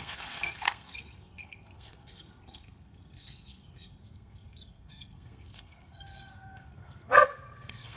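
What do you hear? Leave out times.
Dog barking at a cat in short, sharp single barks.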